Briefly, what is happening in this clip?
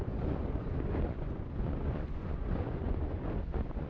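Wind buffeting a helmet-mounted action camera's microphone on a fast mountain-bike descent, a loud steady rumble, broken by frequent knocks and rattles of the bike and tyres over rough dirt.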